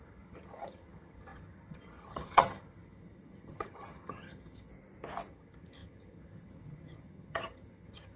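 A spoon stirring thick cooked chana dal, dal paste and jaggery syrup in a stainless steel pot. It makes soft wet squelching with irregular knocks against the pot, the loudest about two and a half seconds in.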